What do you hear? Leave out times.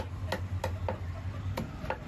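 A large knife chopping tilapia on a wooden block.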